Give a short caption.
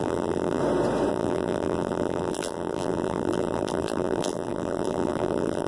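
Steady mechanical noise throughout.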